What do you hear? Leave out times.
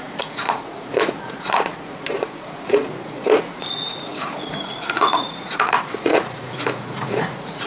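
Soft wet clay chips being bitten and chewed close to the microphone.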